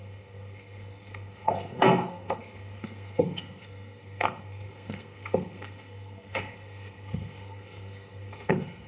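Wooden rolling pin knocking and clattering against a round wooden rolling board as dough is rolled out by hand: a scattering of irregular sharp knocks, the loudest about two seconds in and two close together near the end.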